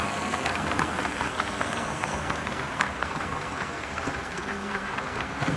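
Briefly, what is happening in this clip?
Model freight train and diesel locomotive rolling past on a home layout: a rapid, uneven clicking of small wheels on the rails over a low rumble.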